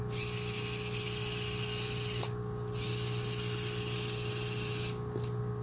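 Electric pan motors of two Ibis Tek remote-controlled searchlights whirring as the lights turn together, pausing briefly about two and a half seconds in and stopping about five seconds in. A faint steady electrical hum runs underneath.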